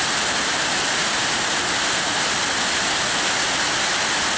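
Christine Falls, a mountain waterfall, rushing steadily: an even, unbroken sound of falling and churning water.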